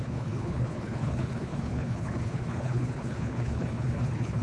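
Hot oil sizzling steadily around a banana ball deep-frying in a kadai, over a steady low hum.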